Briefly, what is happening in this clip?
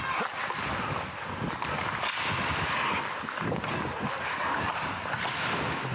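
Ice hockey skates scraping and carving on the ice, heard close up from the skating player, with a few sharp clacks of sticks and puck.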